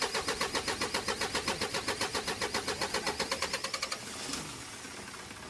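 Starter cranking an Isuzu 4HL1 four-cylinder diesel with a fast, even pulsing for about four seconds; the engine is hard to start. The pulsing then stops, leaving a quieter steady sound.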